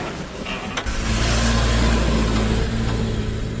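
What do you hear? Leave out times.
Pickup truck's engine running with a steady low hum as the truck pulls away.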